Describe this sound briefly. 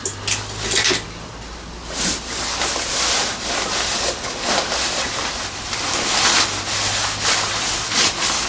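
Handling noise.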